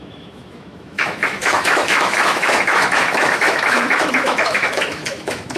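Audience applauding, starting suddenly about a second in with dense clapping that thins out near the end.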